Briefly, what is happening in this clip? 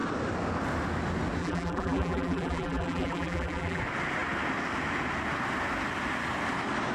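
Heavy diesel trucks driving past close by, their engines droning low.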